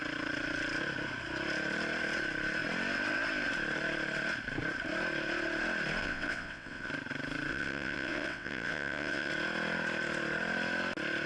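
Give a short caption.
Dirt bike engine running under load over a rough trail.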